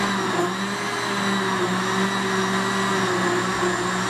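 Countertop electric blender running steadily, its motor humming as the blades churn a liquid mix of milk and yogurt.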